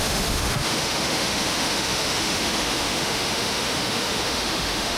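Footsteps rustling through dry grass and fallen leaves, cut off abruptly less than a second in by a steady, even rushing hiss.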